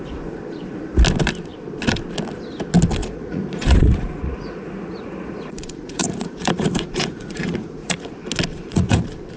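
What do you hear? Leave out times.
Irregular taps and knocks of great tits landing on and pecking at a plastic bottle feeder, with seeds and nuts shifting.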